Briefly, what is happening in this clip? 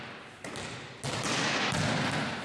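Volleyball struck over and over in an echoing gymnasium.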